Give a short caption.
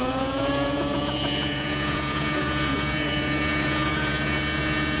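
Align T-Rex 600N radio-controlled helicopter's nitro engine running on the ground.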